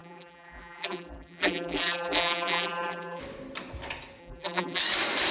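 Thin sheet-metal exhaust heat shield scraping and rattling against the exhaust as it is worked into place by hand, in two long stretches.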